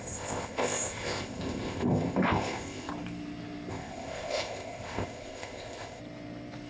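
Two sharp knocks in quick succession about one and a half seconds in, as a wooden kitchenette cabinet door is opened, over a steady low hum.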